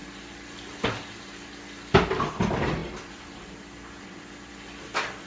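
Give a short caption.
A few sharp knocks and clatters of things being handled in a kitchen.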